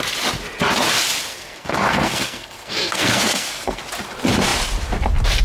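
Loose stones and gravel being scraped up and tossed off a sandstone cave floor, clattering and crunching in short bursts about a second apart, busier near the end.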